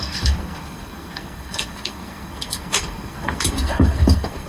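Scattered small metal clicks and ticks as a bolt is worked into the muffler of a Husqvarna 365 chainsaw with a T-handle wrench, with a soft thump about four seconds in.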